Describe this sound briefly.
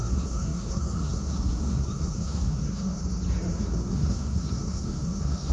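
Cicadas droning steadily in a high-pitched, unbroken buzz, with a low steady hum underneath.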